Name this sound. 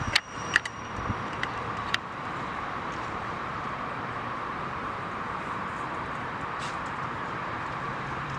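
ambient noise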